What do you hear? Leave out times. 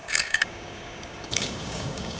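A metal spoon scraping and clinking against a bowl.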